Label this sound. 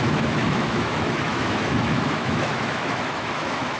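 rain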